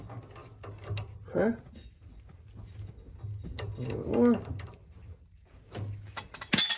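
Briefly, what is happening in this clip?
Small clicks and knocks of hand work at a gas valve as copper thermocouple and pilot-tubing fittings are seated and tightened. A low steady hum runs underneath, and short muffled voice sounds come now and then.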